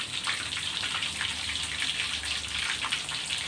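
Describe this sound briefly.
Hot oil in a wok sizzling steadily with dense fine crackling as battered catfish and drizzled batter deep-fry, the batter crisping into crunchy bits.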